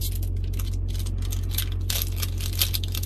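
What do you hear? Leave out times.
A foil trading-card booster pack being torn open and crinkled, a run of sharp crackles. Under it runs a steady low hum from the refrigerated trailer's reefer unit.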